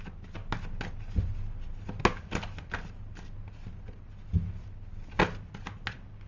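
A deck of tarot cards being shuffled by hand: irregular papery clicks and slides, with a couple of sharper snaps about two seconds in and again about five and a half seconds in.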